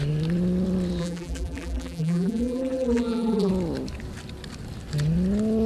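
A cat giving three long, low yowls, each rising and then falling in pitch, with short pauses between them.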